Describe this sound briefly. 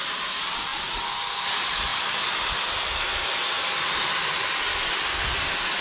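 Wagner Flexio corded electric paint sprayer running while paint is sprayed: a steady airy hiss with a faint steady whine. The sound dips briefly a few times.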